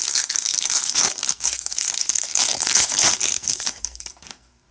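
Wrapper of a retail baseball card pack being torn open and crinkled: a dense crackle of many small clicks for about four seconds, then it dies away.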